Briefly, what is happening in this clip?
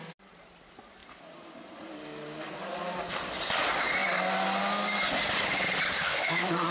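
Rally cars driven flat out on a tarmac special stage, beginning with a Škoda Fabia R5, several cars passing in turn. Each engine's pitch climbs hard and drops sharply at every gear change, swelling as the car nears and fading as it goes.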